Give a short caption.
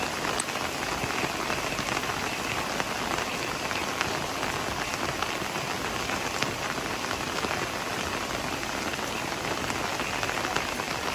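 Heavy rain falling steadily, an even dense hiss with the close patter of single drops hitting leaves.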